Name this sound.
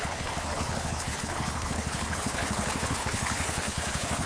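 motorcycle engine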